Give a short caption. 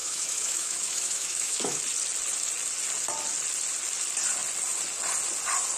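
Ground coriander-leaf paste sizzling in hot mustard oil and spice masala in a kadai, being fried down (bhuna). A metal spatula stirs and scrapes through it.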